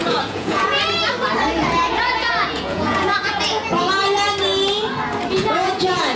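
A roomful of children talking and calling out over one another, many high voices overlapping without a break.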